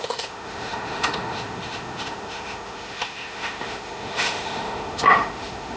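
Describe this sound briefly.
Scattered light clicks and taps of wood and a metal knife blade as a loose mitred corner joint of an old wooden frame is worked apart.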